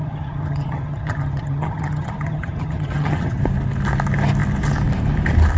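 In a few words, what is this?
traffic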